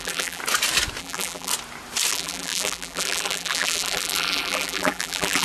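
Clear plastic sheet protectors with paper game manuals inside, crinkling and rustling in irregular bursts as they are handled and shuffled.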